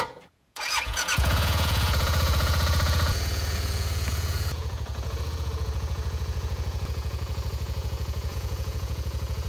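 A BMW adventure motorcycle's engine is started after a click, runs loudly with an even pulsing beat for a couple of seconds, then settles lower as the bike is ridden slowly over dirt. The engine sound stops abruptly near the end.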